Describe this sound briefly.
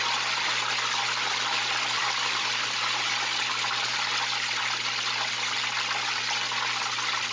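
Pork knuckles deep-frying in a pan of hot oil: a steady, loud sizzle of bubbling oil, with small pops here and there.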